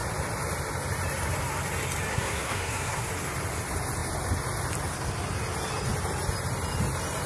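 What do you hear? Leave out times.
Maize harvester and a John Deere 5310 tractor running together while harvesting corn: a steady engine drone under a constant even noise of the machinery at work.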